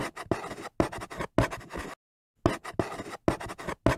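Chalk writing on a chalkboard: sharp taps, each followed by short scratchy strokes, in quick bursts with a brief silent pause about halfway through.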